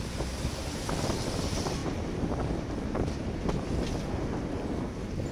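Wind buffeting the microphone of a phone riding in a moving car, an uneven rumble over the car's engine and road noise.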